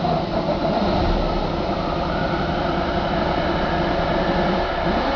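2015 Cummins ISX15 inline-six diesel engine running at a steady speed on a test stand.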